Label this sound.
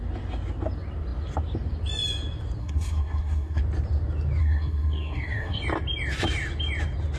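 bird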